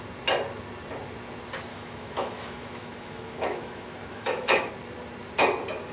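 Ratchet wrench clicking in single sharp clicks, irregularly about once a second and closer together in the second half, as nuts are worked loose on a turbojet's fuel control governor mounting.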